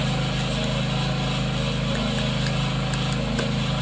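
Steady low mechanical hum, like a motor running in the background, with a few faint clicks.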